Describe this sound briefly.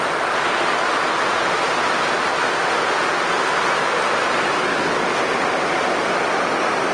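Steady, loud running noise inside a Montreal MR-73 rubber-tyred metro car as it travels through the tunnel.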